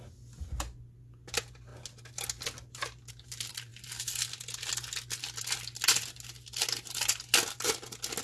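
Foil Magic: The Gathering booster pack wrapper being torn open, crinkling and crackling in a dense run of sharp rustles that starts about a second in.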